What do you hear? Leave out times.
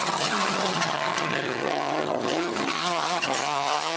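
Subaru Impreza WRC rally car's turbocharged flat-four engine at full throttle, its pitch climbing and dropping back at each upshift as the car accelerates hard.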